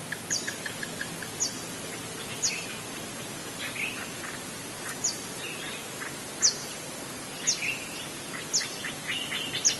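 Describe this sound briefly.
Birds calling over a steady background hiss.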